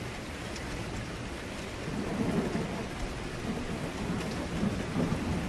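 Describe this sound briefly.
Heavy rain falling steadily.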